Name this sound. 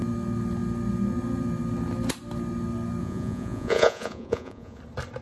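appliance hum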